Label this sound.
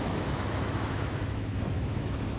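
ocean surf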